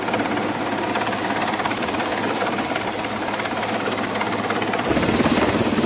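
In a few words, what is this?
helicopter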